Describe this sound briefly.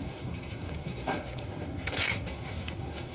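Pen writing on paper: faint scratching.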